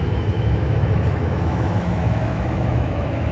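Steady street ambience with a low traffic rumble.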